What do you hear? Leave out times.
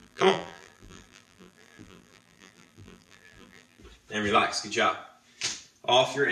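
A man breathing hard and vocalising with effort, over quick, faint thuds of his socked feet landing on carpet as he jumps his feet out and in against a resistance band looped around his ankles.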